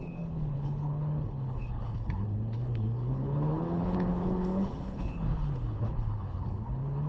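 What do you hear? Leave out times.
Car engine heard from inside the cabin, driven hard.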